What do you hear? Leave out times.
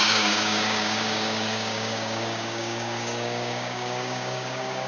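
Honda City's 1.5-litre i-VTEC four-cylinder engine, heard from inside the cabin, pulling hard uphill through a manual gearbox with no CVT whine.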